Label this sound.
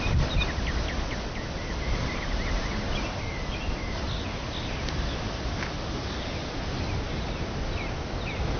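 wind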